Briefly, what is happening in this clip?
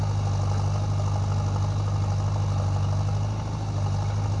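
Diesel engines running steadily: an Eicher tractor idling close by with the JCB 3DX backhoe loader's engine working behind it. The deep hum is steady, with its note shifting briefly a few times as the loader works.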